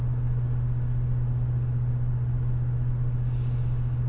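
Ford pickup's exhaust with an aftermarket Roush muffler and an added resonator, heard from inside the cab at steady highway speed as a loud, unchanging low hum. The muffler does little muffling, so the exhaust still builds pressure in the cabin.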